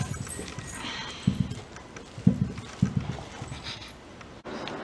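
A hand mixing grated potato in a small steel bowl, giving soft, irregular knocks and rustling. It breaks off about four seconds in, leaving a faint steady hiss.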